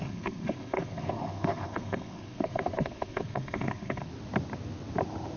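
Irregular small plastic clicks and taps as an OBDeleven dongle is pushed into a car's OBD-II port under the dashboard.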